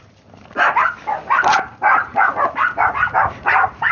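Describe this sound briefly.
Puppies yipping and barking in quick, repeated short yips.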